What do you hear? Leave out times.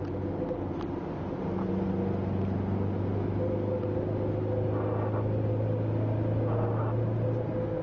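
Car engine and road noise heard inside the cabin while driving.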